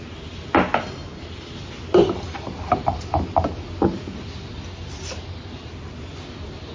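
Ceramic cappuccino cup and stainless steel milk pitcher set down and handled on a countertop: two sharp clicks about a second in, a louder knock about two seconds in, then a quick run of lighter knocks and clinks.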